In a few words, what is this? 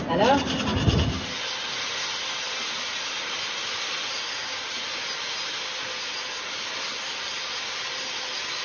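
angle grinder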